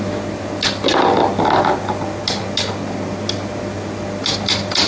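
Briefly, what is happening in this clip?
A small Maltese dog's claws ticking on a hard laminate floor and a horse chestnut knocking against it as the dog noses and carries the chestnut in its mouth.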